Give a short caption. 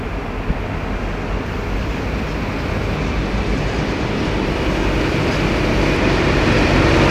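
Diesel tractors drive past one after another, engines running and tyres on the tarmac.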